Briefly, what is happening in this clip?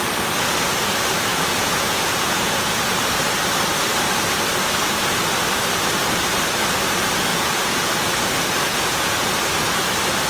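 Waterfall.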